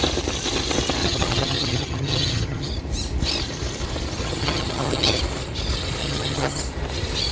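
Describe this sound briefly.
RC rock crawler's brushless 1200kv motor and geared drivetrain whining steadily as it crawls slowly up a loose dirt slope, its tyres scrabbling in the dirt.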